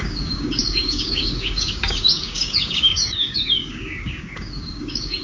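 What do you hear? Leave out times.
Birds chirping faintly.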